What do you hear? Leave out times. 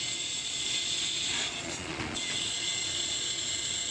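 Multi-blade circular saw running with a steady high whine over a lower machine hum.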